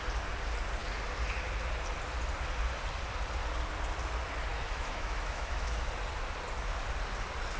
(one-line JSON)
{"title": "Vilvoorde, Belgium - Underground river", "date": "2017-12-10 07:45:00", "description": "Sound of the very dirty underground river called Senne, or Zenne in dutch. It's a large underground tunnel where a crappy river is flowing below the city.", "latitude": "50.93", "longitude": "4.42", "altitude": "12", "timezone": "Europe/Brussels"}